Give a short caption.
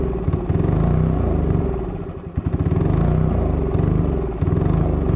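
Briggs & Stratton 4 HP single-cylinder engine on a gas air compressor running while fed with spray from an aerosol can into its intake.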